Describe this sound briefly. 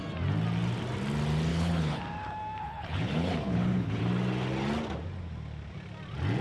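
Several 1990s-and-newer demolition derby cars' engines revving up and down over one another as they drive and ram, their pitches rising and falling out of step.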